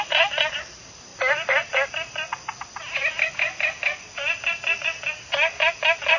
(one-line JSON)
{"title": "青蛙ㄚ 婆的家, Taomi Ln., Puli Township - Small ecological pool", "date": "2015-08-10 22:38:00", "description": "Frogs chirping, Small ecological pool\nZoom H2n MS+XY", "latitude": "23.94", "longitude": "120.94", "altitude": "463", "timezone": "Asia/Taipei"}